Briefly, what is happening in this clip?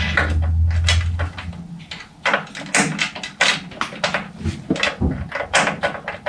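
Irregular clicks, taps and scrapes of a taillight housing, its gasket and bolts being handled and pushed into place against a truck's steel fender.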